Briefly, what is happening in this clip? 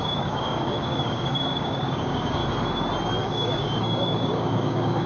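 Parade fire trucks' engines running at a slow roll.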